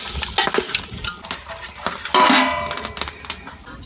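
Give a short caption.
Chicken pieces frying and sizzling in oil in an aluminium pot, stirred with a metal spatula that scrapes and clicks against the pot.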